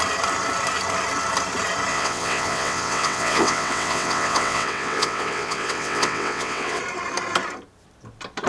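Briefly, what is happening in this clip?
Stand mixer with a dough hook kneading milk bread dough: a steady motor whine with scattered small knocks, as butter works in and the dough comes together into a ball.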